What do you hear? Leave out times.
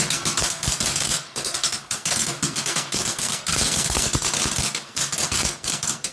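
Top Gun cone firework fountain burning, spraying sparks with a steady hiss and dense crackle.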